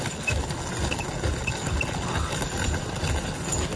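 Wheelchair rolling over gravel, with the crunch of footsteps on the gravel at about two steps a second.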